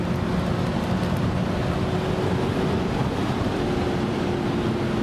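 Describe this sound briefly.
Mercedes-Benz C63 AMG's naturally aspirated 6.2-litre V8, heard from inside the cabin over road noise, pulling at speed. Its pitch climbs steadily.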